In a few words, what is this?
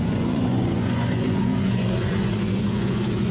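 engine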